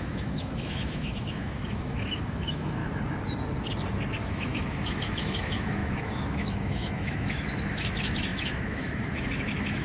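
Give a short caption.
Insects trilling steadily at a high pitch, with short rapid chirping trains coming and going over it and a low steady rumble underneath.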